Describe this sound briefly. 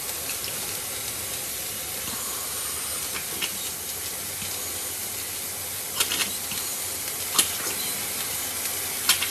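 Steam hissing steadily from a small model steam boiler's safety valve as it blows off at working pressure.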